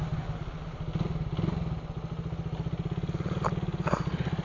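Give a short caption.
Suzuki Raider 150 carbureted motorcycle's single-cylinder four-stroke engine running at low revs while riding slowly, its exhaust pulsing evenly.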